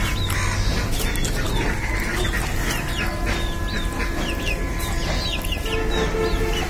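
Small birds chirping busily: many short, high, downward-falling chirps in quick succession. A few faint steady tones join in about halfway through.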